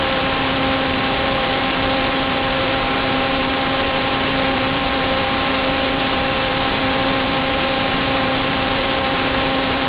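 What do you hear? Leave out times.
Steady electrical hum over an even hiss, carried on the audio channel of an analog FPV video feed; the landed quadcopter's motors are not heard.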